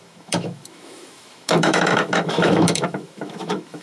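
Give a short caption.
DeWalt screwdrivers being picked up and set down on a tabletop, their handles and steel shafts knocking and clattering against each other and the table.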